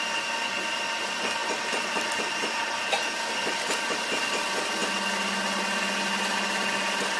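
Milling machine running steadily as its gear cutter cuts teeth into a plastic helical gear blank, with a few faint clicks and a low hum coming in about four and a half seconds in.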